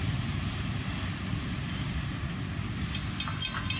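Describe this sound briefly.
The tail end of a freight train rolls away.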